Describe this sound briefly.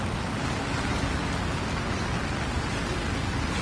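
Steady street ambience while walking: an even hiss with a low rumble underneath.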